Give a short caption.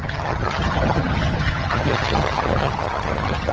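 Water rushing and splashing along the hull of a sail-driven kayak, swelling and easing, with wind buffeting the microphone.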